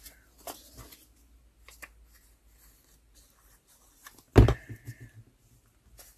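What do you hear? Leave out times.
Paper crafting at a desk: faint rustling, scratching and rubbing of book pages and paper scraps as they are glued down.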